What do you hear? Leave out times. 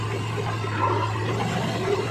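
Diesel engine of a JCB 3DX backhoe loader running as the machine manoeuvres.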